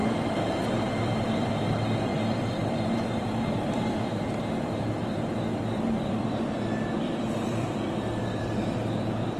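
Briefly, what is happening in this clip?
A JR East E233/E231-series electric commuter train slowing to a stop at a platform.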